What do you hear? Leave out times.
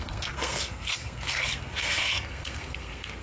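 A person chewing and smacking while eating eel and fresh greens, with irregular sharp clicks and a few longer wet slurping patches.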